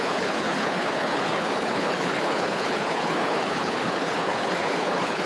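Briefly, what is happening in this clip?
Steady rush of flowing water, an unbroken loud wash with no breaks.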